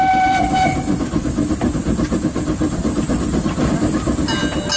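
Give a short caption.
Steam train running.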